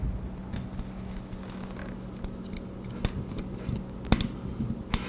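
Hex key turning in the screws of metal shaft collars on mecanum wheel shafts as they are tightened: irregular sharp metallic ticks and clicks over a steady low hum.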